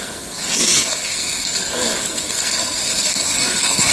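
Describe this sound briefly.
Plastic sled hissing and scraping over packed snow, growing steadily louder as it comes down the slope toward the listener.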